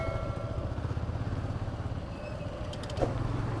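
Yamaha motorcycle engine running steadily at low speed, with road and wind noise. A held horn-like tone fades out within the first second.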